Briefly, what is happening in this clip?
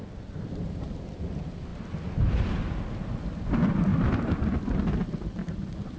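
Thunder rumbling over steady rain, in several long rolls.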